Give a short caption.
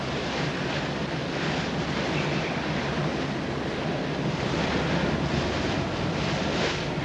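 Steady rush of wind and sea against a ship under way, with a low hum underneath.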